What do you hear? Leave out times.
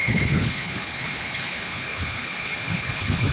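Cars driving along a rain-soaked road through standing water, over a steady wash of rain and running floodwater.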